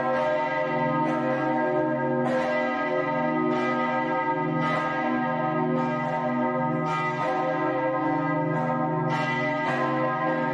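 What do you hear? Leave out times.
Several large church bells swinging and ringing together, heard from inside the belfry.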